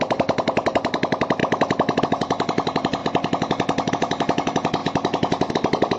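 Bajaj CT100's single-cylinder four-stroke engine running steadily with a fast, even exhaust beat, just started after a top-end rebuild with a new cylinder block and head fitted and the timing chain adjusted.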